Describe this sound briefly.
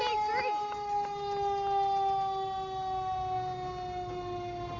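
Fire apparatus sirens wailing. Each siren rises quickly.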